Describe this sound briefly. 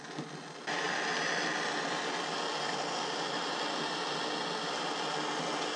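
Propane hand torch burning with a steady hiss as it heats an aluminium AC condenser fin for soldering.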